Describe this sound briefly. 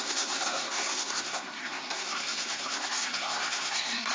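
Paint roller rubbing back and forth over rough concrete floor, spreading two-component floor paint, steady and fairly soft.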